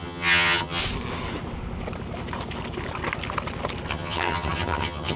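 Pigs eating feed off the ground, with many small crunches and clicks as they chew and root, over a steady low rumble. A brief rush of noise comes about half a second in.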